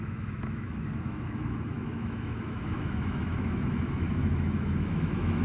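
Heavy diesel truck engine with a steady low drone, growing gradually louder as the dump truck and its trailer approach.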